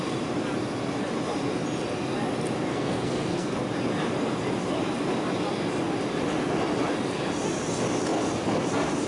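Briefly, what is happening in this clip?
Bombardier R142 New York City subway car heard from inside while running along the track.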